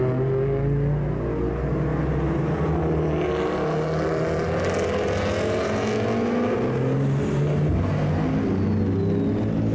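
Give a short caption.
Race car engine under hard acceleration.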